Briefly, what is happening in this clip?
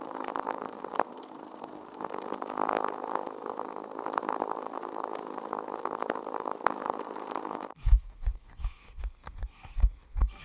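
Fast-forwarded audio of a runner's own footsteps and movement picked up by a GoPro Hero2, sped up into a steady mechanical-sounding buzz.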